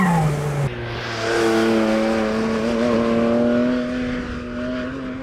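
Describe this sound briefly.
Porsche 718 Cayman GT4 RS's naturally aspirated flat-six engine running on track, its pitch rising and falling with the revs.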